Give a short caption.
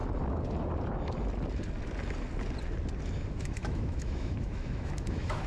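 Wind buffeting the camera microphone on a mountain bike riding a dirt trail, over a steady rumble of tyres rolling on the ground. Scattered clicks and rattles come from the bike.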